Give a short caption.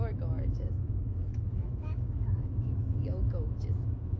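Car cabin noise from a moving car: a steady low rumble of engine and tyres on the road. A small child's short, high voice sounds come now and then over it, without words.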